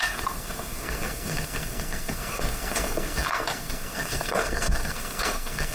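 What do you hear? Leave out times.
Light, scattered clicks and clatter of small toys being handled on a tabletop.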